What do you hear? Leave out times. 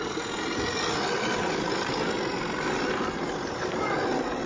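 16 mm scale garden railway railcar running past on its track.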